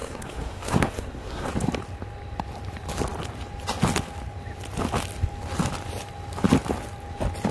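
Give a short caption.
Footsteps crunching and rustling through dry straw crop residue, irregular steps and crackles.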